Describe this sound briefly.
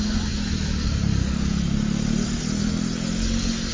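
A motor vehicle engine passing close by.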